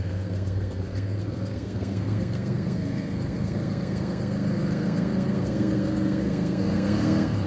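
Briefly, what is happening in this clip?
Quad bike (ATV) engine running at low revs and growing louder.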